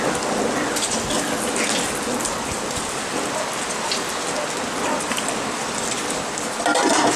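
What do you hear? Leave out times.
Langoustines frying in hot oil in a metal pot over a charcoal grill, a steady sizzle, with clanks of the pot and utensils.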